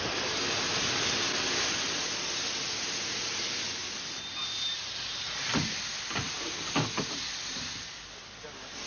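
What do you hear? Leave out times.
Steam train drawing into a station.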